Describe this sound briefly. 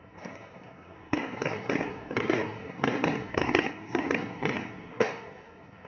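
Fireworks going off.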